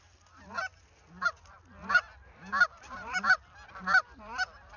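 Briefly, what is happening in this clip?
A flock of Canada geese honking in rapid, overlapping calls as they come in to land.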